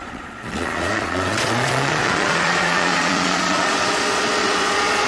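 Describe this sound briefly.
Lada Niva engine revved hard and held at high revs while the 4x4 churns through deep mud.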